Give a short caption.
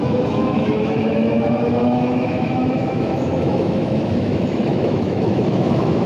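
Rhaetian Railway electric trains running through the station: a steady rumble of wheels on rails with a few brief high wheel squeals.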